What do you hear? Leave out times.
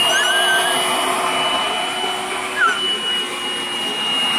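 Canister vacuum cleaner running steadily as it sucks dust off carpet: a constant high motor whine over a rushing hiss.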